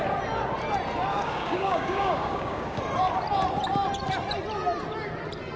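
Sneakers squeaking on a hardwood basketball court and a basketball being dribbled, over the steady murmur of an arena crowd.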